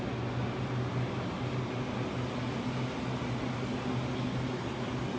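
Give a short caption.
Taiwan Railways EMU900 electric train at the platform, its equipment giving a steady low hum with fan-like noise.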